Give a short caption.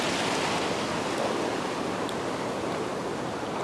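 Ocean surf.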